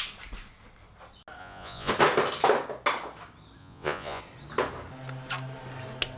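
Clanks, knocks and rattles of hand tools and metal parts being worked in a car's engine bay, loudest in a burst of clatter about one and a half to two and a half seconds in. A steady low hum starts about four and a half seconds in.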